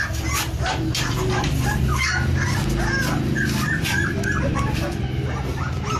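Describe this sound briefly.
Newborn Great Dane puppies whimpering and squeaking, many short high cries overlapping one another throughout.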